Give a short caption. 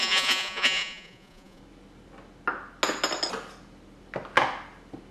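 Metal cutlery and kitchen utensils clinking and clattering as they are put away into a wooden drawer organizer, in several short bursts.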